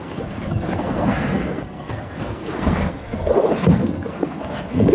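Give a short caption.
Kayak paddling: a double-bladed paddle dipping and pulling through calm water, with splashing and dripping off the blades.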